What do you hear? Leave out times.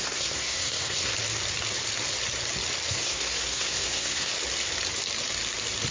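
Water spilling over a small stepped concrete weir into a shallow stream, a steady rushing sound.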